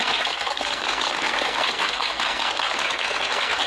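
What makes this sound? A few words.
rattle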